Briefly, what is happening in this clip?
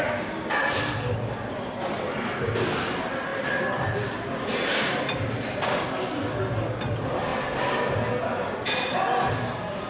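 Indistinct voices in a large, echoing gym hall.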